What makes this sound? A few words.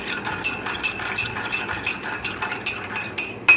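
spoon stirring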